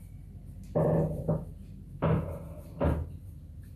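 A woman coughing: two bursts about a second in, then two sharper coughs about two and three seconds in.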